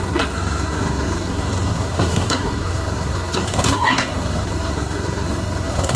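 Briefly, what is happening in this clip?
Sonalika DI 50 RX tractor's diesel engine running steadily while its hydraulics tip a loaded trolley.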